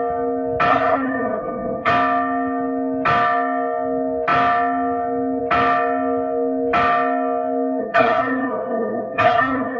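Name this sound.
church bell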